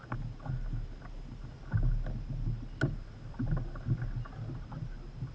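Water lapping and sloshing against a sailing kayak's hull under a steady low wind rumble on the microphone, with scattered small knocks and one sharp click about two and a half seconds in.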